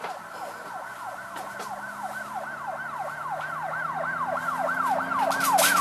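Emergency-vehicle siren in a fast yelp pattern, about three wails a second, each dropping sharply in pitch. It grows steadily louder.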